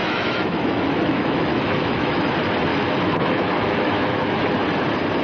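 Steady, continuous machinery noise of a glass-pressing line moulding colour picture-tube faceplates; the noise shifts slightly under half a second in.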